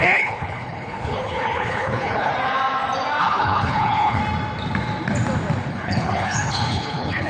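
A basketball being dribbled on a gym floor, with players' and spectators' voices calling out and echoing in the large sports hall.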